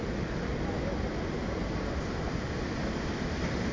equipment used: Ipod Nano with Belkin TuneTalk
Down the stairs, through the turnstile, and into the metro, off we go.
QC, Canada, 19 January